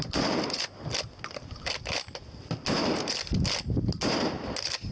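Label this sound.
shotgun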